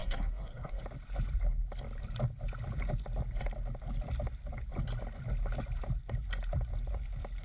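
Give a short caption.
Water splashing and rushing along the nose of a stand-up paddleboard as it glides, picked up close to the water surface, with a heavy low rumble.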